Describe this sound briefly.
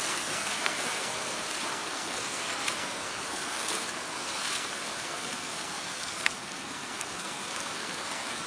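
Steady rushing of a fast-flowing mountain river, a tributary of the Sharda.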